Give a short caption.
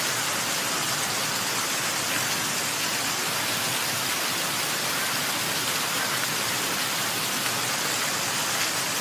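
Waterfall: a steady rush of falling and splashing water, even and unchanging throughout.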